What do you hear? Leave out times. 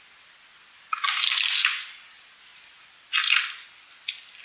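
Short scrapes and clicks of small knife-handle parts being handled on a workbench and epoxy being spread with a wooden stick.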